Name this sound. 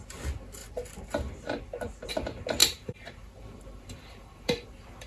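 food chopper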